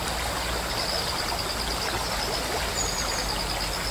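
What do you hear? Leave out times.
Steady rushing of a small waterfall and stream.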